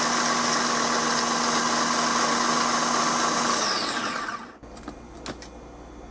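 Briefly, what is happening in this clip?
Philips HR2505 Multichopper's electric motor running its ChopDrop blade through one large hard carrot.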